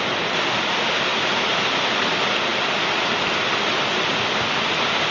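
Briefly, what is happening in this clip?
Mountain torrent rushing over boulders in white-water rapids: a loud, steady rush of water.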